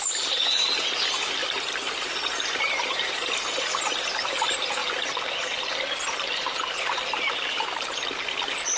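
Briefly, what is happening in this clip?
Steady rush of a waterfall pouring into a pool.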